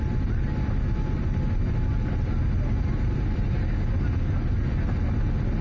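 Steady, deep cabin noise of a Boeing 787-8 Dreamliner in the climb after take-off: engine and airflow noise heard from a window seat, even throughout.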